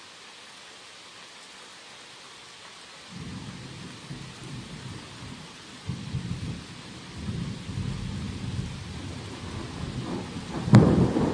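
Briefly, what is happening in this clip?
Steady rain falling.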